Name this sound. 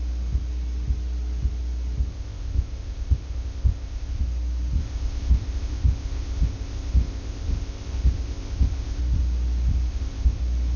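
electrical hum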